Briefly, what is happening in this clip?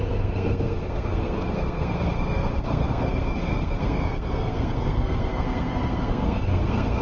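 Motorcycle engine running under way.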